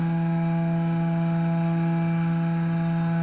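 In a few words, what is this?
CNC mill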